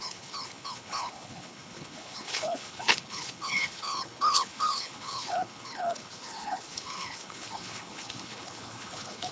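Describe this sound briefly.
Brittany puppies yipping and whimpering in play.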